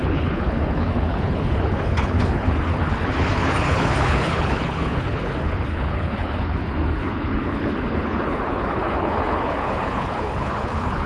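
Boeing 737-400 freighter's CFM56 jet engines running as the aircraft rolls along the runway: a steady, loud rumble with a noisy hiss on top. It eases off gradually as the jet moves away.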